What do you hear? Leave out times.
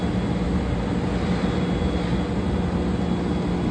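Steady hum of workshop machinery and air handling, with faint steady tones over an even noise.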